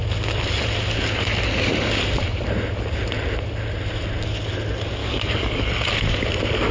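Footsteps pushing through dense scrub, leaves and brush rustling steadily, with a few sharp twig snaps in the last couple of seconds.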